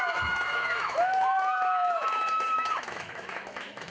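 Audience applauding, with a few people calling out long held cheers that overlap each other; the cheers stop about three seconds in and the clapping goes on more quietly.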